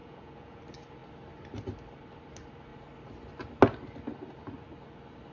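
A few light metal clicks and taps of a tool handling a fork whose tines are being bent, with one sharp click about three and a half seconds in, over a steady low hum.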